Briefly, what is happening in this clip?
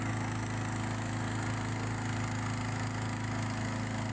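Petrol-engine balloon inflator fan running at a steady speed, blowing cold air into a hot air balloon envelope.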